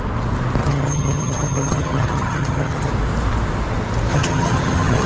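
City street traffic noise with a motor vehicle's engine running as a steady low hum.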